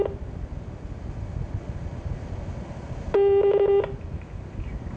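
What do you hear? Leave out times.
Telephone keypad and line beeps: a beep.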